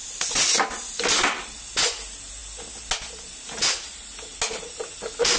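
ZF truck gearbox being shifted by hand through its gears with no engine running: a string of about eight sharp clunks from the gear lever and selectors. Some clunks come with a short hiss of air from the gearbox's pneumatic shift lines.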